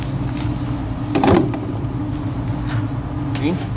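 A steady low buzzing hum with one sharp knock about one and a half seconds in, as the phone and tools are handled on the bench.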